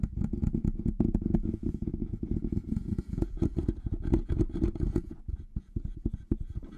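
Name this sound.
microphone foam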